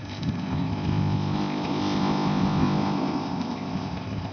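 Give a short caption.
Isuzu D-Max pickup's engine revving in repeated bursts as it pushes through slippery mud, the pitch climbing and falling with each burst.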